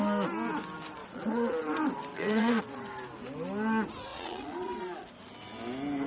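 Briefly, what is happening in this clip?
A herd of cattle mooing, many long calls overlapping one another without a break.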